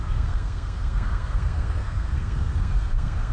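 Wind buffeting the microphone in an uneven low rumble, with faint short bird chirps scattered through.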